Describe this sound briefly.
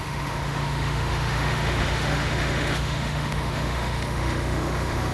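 Suzuki GS150 motorcycle's single-cylinder four-stroke engine running steadily while riding, with a thin high whine that comes and goes.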